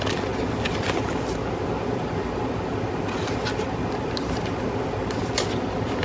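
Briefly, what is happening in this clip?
A small paper card envelope being opened and unfolded by hand.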